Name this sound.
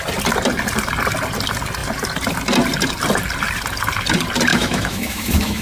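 cat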